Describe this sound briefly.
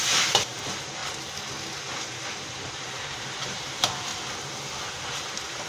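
Stir-frying in a carbon-steel wok: hot oil sizzling while a metal spatula scrapes and tosses the food.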